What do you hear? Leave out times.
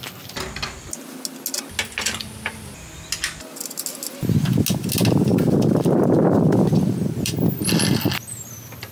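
Scattered metal clicks and clinks of bolts, nuts and hand tools as a child's bicycle is assembled, with the training wheel and seat clamp bolts being fitted.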